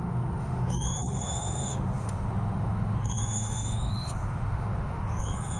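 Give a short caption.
Bald eagle calls.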